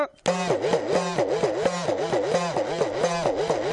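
Udukkai, a small laced hourglass hand drum, played in a fast rhythmic run of about four strokes a second, its pitch swooping up and down with each stroke as the lacing is squeezed. It starts about half a second in, right after a sung line breaks off.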